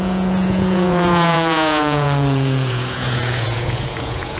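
Single-engine propeller aircraft passing low overhead, its engine and propeller drone dropping in pitch about one and a half seconds in as it goes by, then fading away.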